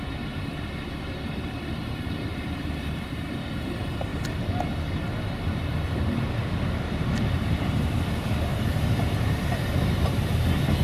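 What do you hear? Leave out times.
GNR V class 4-4-0 compound steam locomotive No. 85 'Merlin' moving slowly past.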